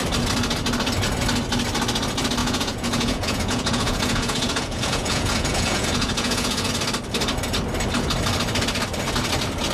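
Roller coaster car being hauled up the lift hill by its chain: a fast, steady clacking from the anti-rollback ratchet over a low mechanical hum.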